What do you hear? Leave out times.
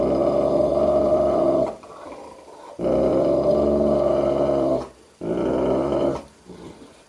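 A Dogue de Bordeaux growling at its own reflection in a mirror.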